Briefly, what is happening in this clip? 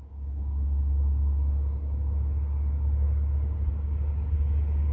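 Low rumble of wind buffeting the phone's microphone.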